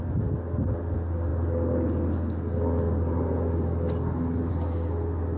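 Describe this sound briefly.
A plastic-framed house window being opened.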